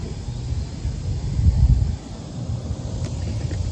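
Wind buffeting the microphone outdoors: an irregular low rumble with no steady tone, swelling briefly about one and a half seconds in.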